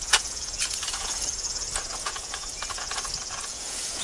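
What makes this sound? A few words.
insect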